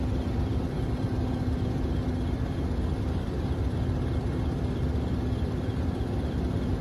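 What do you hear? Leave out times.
Helicopter engine and rotor noise heard from inside the cabin by an open door: a loud, steady drone with a constant hum over a heavy low rumble.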